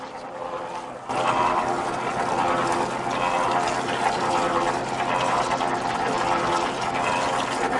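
Water spraying from a hose wand into a mortar mixer drum, starting suddenly about a second in and running on as a loud, steady splashing hiss over a faint steady hum.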